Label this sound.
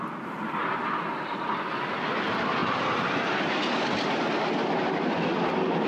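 jet aircraft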